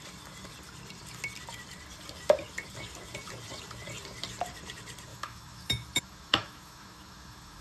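Small wire whisk beating an egg mixture in a ceramic bowl: faint scraping and light clinks of metal against the bowl, with a few sharper clinks toward the end.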